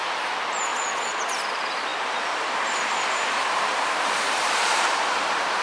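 Steady hiss of road traffic, swelling a little after the middle. A small bird gives a quick run of high chirps about a second in and a shorter run about three seconds in.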